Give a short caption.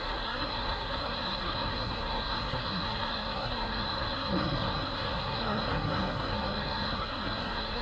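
Jet engines of a twin-engine airliner landing and rolling out, a steady high whine over a low rumble with a few small swells.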